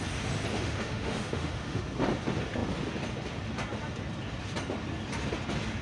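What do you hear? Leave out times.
Passenger train wheels running on the rails, heard from the open door of a moving coach.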